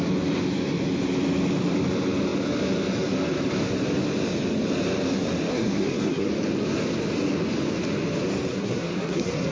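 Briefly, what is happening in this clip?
Many motocross bike engines running together, a loud, steady drone that holds through the whole stretch.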